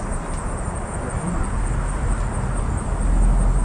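Steady outdoor background hiss with a faint, high insect trill running through it, and a low rumble that grows louder about three seconds in.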